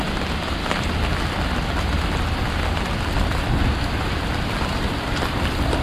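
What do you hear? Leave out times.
Heavy rain falling in a strong wind, heard as a steady rushing hiss, with wind buffeting the microphone in a low rumble.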